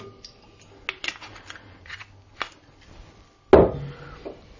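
Kitchenware handled on a counter: a ringing glass clink fades out at the start, then a few light clicks follow, and a louder knock comes a little under four seconds in as something is set down.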